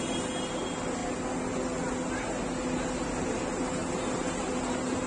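A steady mechanical drone with a constant low hum, over an even wash of street noise.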